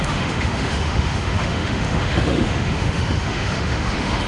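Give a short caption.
River water rushing steadily in shallow water, with several brief splashes as hands and a cast net are worked in the water.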